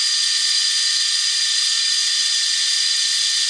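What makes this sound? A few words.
hiss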